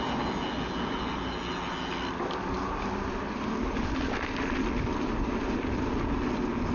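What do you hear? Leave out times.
Mountain bike rolling down a rough, rocky trail.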